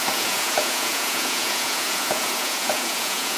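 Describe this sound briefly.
Onions, tomatoes and green chillies frying in butter in a wok: a steady sizzle with a few faint pops, as cream is poured into the pan.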